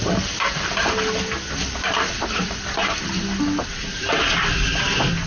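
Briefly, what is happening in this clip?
A large batch of chicken curry being stirred in a big pot as it fries and sizzles. The stirring tool scrapes and knocks against the pot a handful of times at uneven intervals.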